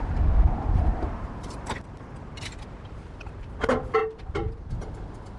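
Aviation tin snips cutting and working Colorbond steel barge capping: a series of sharp metallic clicks and clanks with a short ring, the loudest pair about halfway through, over low handling rumble.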